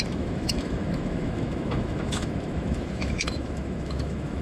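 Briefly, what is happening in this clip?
Small clicks and clatters of instant coffee being made at a camp table, over a low steady background.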